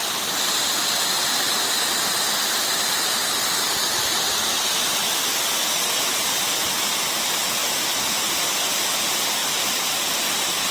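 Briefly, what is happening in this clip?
Purling Brook Falls, a tall waterfall plunging over a cliff, rushing steadily: an even, unbroken noise of falling water.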